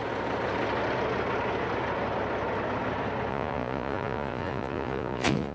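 Heavy diesel engine running steadily close by, with one sharp click about five seconds in.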